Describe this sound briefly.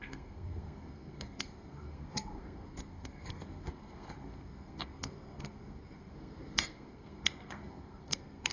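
Small metallic clicks and clinks of a brass pin tumbler lock cylinder being handled: its C-clip being worked off and keys on a ring jingling.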